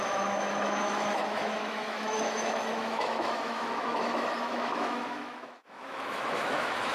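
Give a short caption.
Tosaden streetcar running along the street tracks beneath, with a steady hum and higher whine from its electrical equipment.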